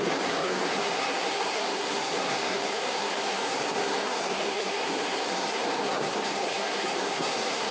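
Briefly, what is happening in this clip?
Parrot Bebop 2 quadcopter drones whirring in flight: a steady buzz of spinning propellers with several pitches that shift as the drones manoeuvre.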